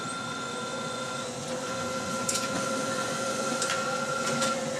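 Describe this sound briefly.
Brother DCP-L2540DW laser printer running a test print: a steady motor and gear whine as the page feeds through.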